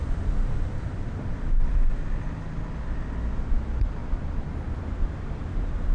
Soundscapes > Urban
STeDe traffic 11.08 am
Recorded with zoom H1 essential
FieldRecording, Traffic, Padova